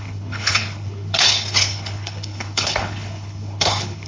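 Metal kitchen utensils knocking and clinking against a stainless steel cooking pot as seafood is arranged in it: a series of sharp clanks, the loudest about one and a half seconds in. A steady low hum runs underneath.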